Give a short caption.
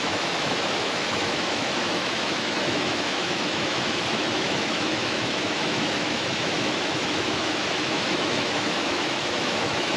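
Tall waterfall plunging into a pool in a narrow rock gorge: a steady, even rush of falling water.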